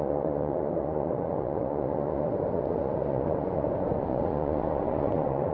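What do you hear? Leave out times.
Flooded, overflowing stream with brown floodwater rushing: a steady, low, unbroken rush of water.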